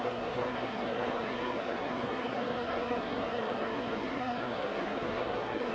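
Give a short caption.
Steady electrical hum with several held tones over an even hiss, from the running Bertan 210-01R high-voltage power supply and its bench setup, unchanged while the output is turned up toward 200 volts under load.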